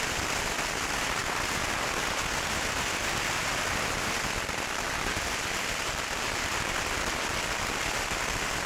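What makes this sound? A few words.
firecrackers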